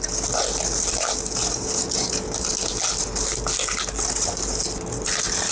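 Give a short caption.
Aluminium foil crinkling and crackling as hands unfold a crumpled foil-wrapped food packet: a continuous run of irregular rustles.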